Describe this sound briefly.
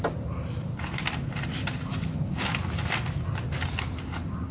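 Irregular crunching footsteps and crackling handling noise, scattered clicks over a steady low rumble.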